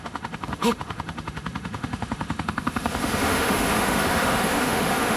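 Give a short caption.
Helicopter flying in.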